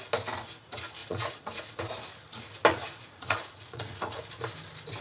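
Wooden spatula stirring roasting whole coriander, fennel and cumin seeds in a nonstick wok: quick, repeated scraping strokes, about three a second, with the seeds rattling against the pan. One sharper knock comes about two and a half seconds in.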